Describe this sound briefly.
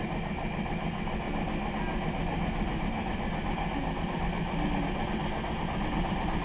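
Meitetsu 9100 series electric multiple unit running along the track, a steady rumble of wheels and traction motors heard inside the driver's cab, with a couple of brief clicks late on.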